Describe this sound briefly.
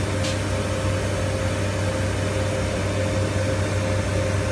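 Steady electrical hum and fan whir from the powered-up electrical cabinet of a Chevalier QP2033-L CNC vertical machining center, with its FANUC servo drives energised.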